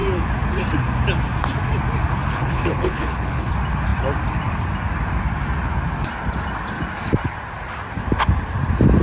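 Putter striking a golf ball on a putt, a single light click about one and a half seconds in, against a steady low outdoor rumble. A sharper knock, the loudest sound, comes about three quarters of the way in.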